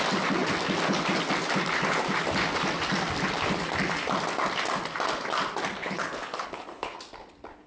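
A crowd of schoolchildren clapping, a dense patter of many hands, dying away about seven and a half seconds in.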